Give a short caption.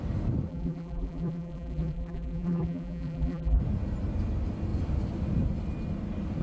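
Freight train cars (tank cars and covered hoppers) rolling past: a steady low rumble of steel wheels on rail, with a few sharp clacks.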